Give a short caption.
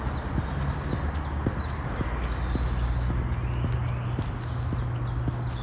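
Footsteps of someone walking, as scattered knocks, while small birds chirp and call in short high notes over a steady low rumble.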